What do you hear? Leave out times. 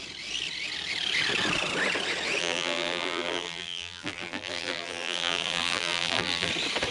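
Brushless electric drive of an RC monster truck running hard over grass, its motor whine rising and falling in pitch as it speeds up and slows, over tyre and drivetrain noise.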